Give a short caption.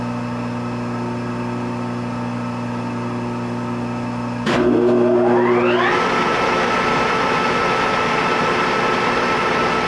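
Pratt & Whitney Model B 12x30 engine lathe starting and running.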